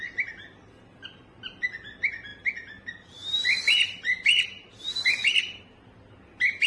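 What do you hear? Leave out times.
Cockatiel singing its car-horn imitation.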